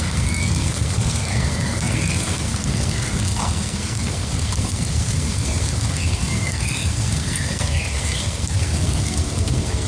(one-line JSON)
{"title": "Park Sanssouci, Potsdam - fence with plastic flaps", "date": "2014-06-01 17:58:00", "description": "A fence with hundreds of plastic scraps attached to it. the flaps making a gentle crunching, sizzling sound in the wind.", "latitude": "52.40", "longitude": "13.03", "altitude": "31", "timezone": "Europe/Berlin"}